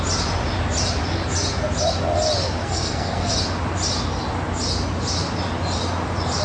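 Birdsong: a bird repeating short high chirps about twice a second, with two soft, low dove coos in between. A single sharp click sounds near the end.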